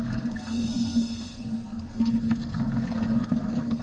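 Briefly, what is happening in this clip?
Underwater sound of a scuba diver's regulator.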